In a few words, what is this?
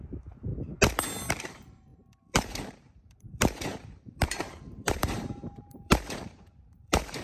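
rifle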